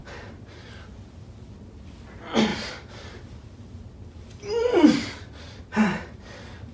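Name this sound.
human grunt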